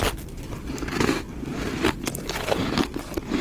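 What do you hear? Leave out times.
Biting and chewing snowballs made of refrozen powdery ice, kept frozen so they are dry and powdery inside: a close run of crisp crunches.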